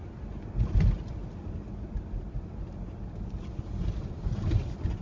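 Car driving at low speed, heard from inside the cabin: a steady low rumble of engine and road noise, with two louder thumps, one about half a second in and one near the end.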